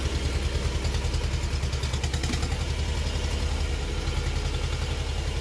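Old farm tractor's diesel engine running steadily under load, heard from inside the cab, with a regular low pulse, while it drives the front loader's hydraulics lifting manure.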